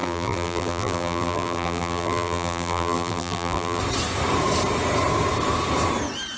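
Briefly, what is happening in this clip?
Pressure-washer steam cleaner in use: the rosebud torch heating the mono-tube boiler burns while the jet of steam and hot water sprays from the wand, a loud, steady rush.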